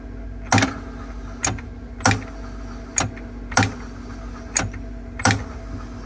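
About ten sharp, irregularly spaced mechanical clicks from an opened Sony TC-K777 cassette deck's transport, over a faint steady hum, while the direct-drive reel motor fails to start despite newly fitted Hall sensors.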